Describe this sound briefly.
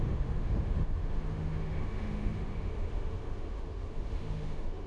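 Wind buffeting a phone's microphone, a steady low rumble that hardly changes.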